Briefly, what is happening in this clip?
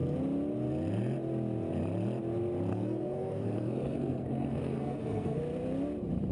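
Ute engine heard from a camera on its bonnet, revving hard up and down again and again in quick rising and falling sweeps during stunt driving on grass.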